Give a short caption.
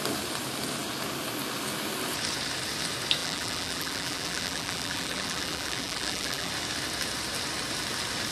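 Seasoned broth bubbling around rice stick noodles in a nonstick wok as it comes to a boil: a steady, faint sizzling hiss.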